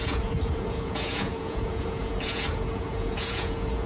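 Rhythmic scraping strokes of a hand tool being worked back and forth, about one stroke a second, over a steady hum.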